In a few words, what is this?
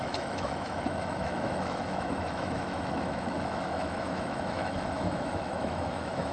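outboard motor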